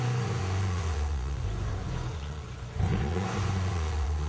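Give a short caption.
Subaru Impreza 2.5RS flat-four engine heard through a 2005 STi factory axle-back muffler and Strömung midpipe with welded resonator.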